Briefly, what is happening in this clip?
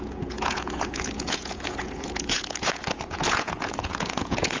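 Foil wrapper of a baseball card pack crinkling and tearing as it is ripped open by hand.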